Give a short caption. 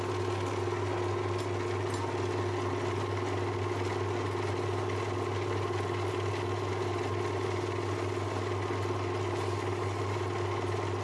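A small lathe running at a steady speed, an even machine hum that does not change, while a hand-held cutting tool turns an undercut in a spinning ebonite pen part, with a few brief high scraping sounds from the cut.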